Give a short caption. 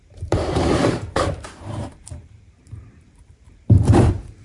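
Slices of bandsawn hawthorn burl being handled: irregular wooden knocks and rubbing as the pieces are shifted, pulled apart and set down.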